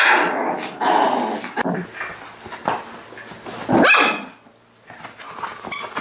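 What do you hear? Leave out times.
Whippet puppies play-fighting, growling and yapping in a long, busy run, broken by a few sharp high yelps.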